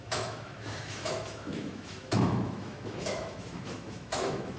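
The restored 1597 Castle Rushen turret clock mechanism ticking: its escapement gives a sharp clack about once a second, each with a short ringing tail. The knock a little past the middle is the loudest and carries a low thud.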